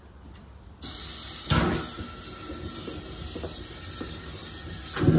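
Gas burner of a home-made keg furnace being lit: a steady hiss starts about a second in, a single knock follows shortly after, and near the end the burner catches and runs with a loud, low rumble.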